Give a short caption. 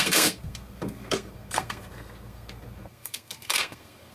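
Scraping and clicking of hardware and tools as a 110 V duplex wall receptacle is fitted and screwed into its electrical box.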